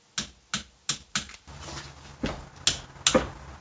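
A string of sharp metallic clicks and taps from hand work on a Toyota 8-inch differential's carrier bearing adjusters and their locking bolts, with a ratchet on the bolts. About one and a half seconds in, a low steady hum starts under the clicks.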